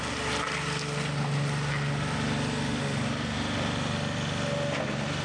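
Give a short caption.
Komatsu SK510 skid steer loader's diesel engine running steadily as the machine drives and turns.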